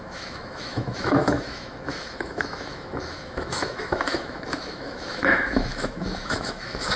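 Cardboard box being handled on a table: scattered clicks and rustling, with two louder knocks, about a second in and again a little past the middle.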